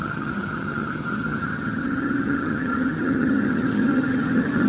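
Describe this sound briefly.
Night chorus of frogs calling steadily, the chorus stopping and starting again several times. Motor vehicles pass at intervals underneath.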